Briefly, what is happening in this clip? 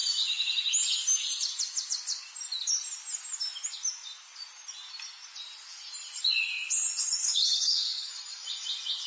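Songbirds singing.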